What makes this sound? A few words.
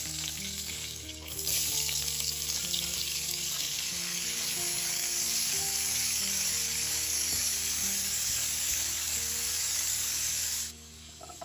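frying pan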